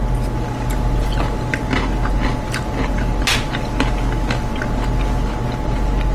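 Close-miked chewing of a mouthful of chop steak, with many small wet mouth clicks and one sharper click about three seconds in, over a steady low hum.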